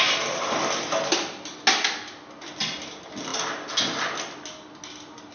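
Metal clanking and rattling as an electric chain hoist is handled and hooked onto a gantry's beam trolley: a string of sharp knocks, the loudest about one and a half seconds in.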